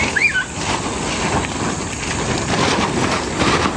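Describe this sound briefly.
Rain falling steadily, a dense hiss, as a heavy downpour reaches the house.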